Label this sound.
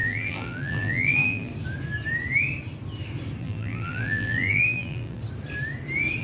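bird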